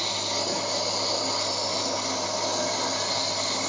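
Tormek T-7 wet sharpening machine running, with a knife blade held on its wet grinding stone: a steady grinding hiss over the low hum of the motor.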